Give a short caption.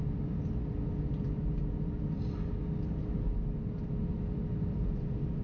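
Airbus A320 cabin noise while taxiing: a steady low rumble from the engines with a steady whine over it, and a few faint ticks.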